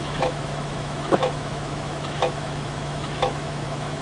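1983 New Haven quartz wall clock movement ticking about once a second as its second hand steps.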